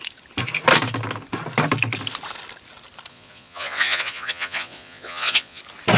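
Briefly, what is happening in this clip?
Hands sloshing and scooping through shallow muddy water and waterlogged grass to pick out snails, with many small clicks of shells and twigs.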